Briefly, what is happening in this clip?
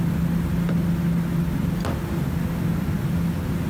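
Steady low mechanical hum of workshop machinery.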